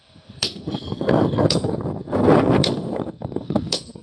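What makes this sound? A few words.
hammer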